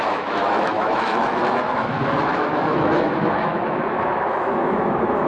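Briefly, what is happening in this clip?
Jet noise from an F-22 Raptor's twin Pratt & Whitney F119 turbofans as the fighter manoeuvres overhead. The noise is loud and steady.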